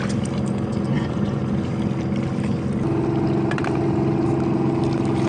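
A snapping shrimp (pistol shrimp) snapping its big claw: one sharp double snap just before three and a half seconds in, plus a few fainter clicks. A steady engine hum runs underneath.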